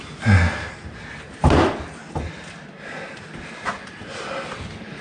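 Knocks and scuffs of knife sparring with training knives: a dull thud about half a second in, one sharp loud knock a little under two seconds in, and a few faint knocks after it.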